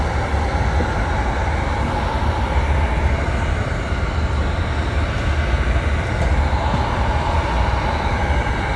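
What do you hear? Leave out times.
Handheld electric heat gun running steadily: a constant rush of blown air over a low motor hum, drying and stiffening a clay piece.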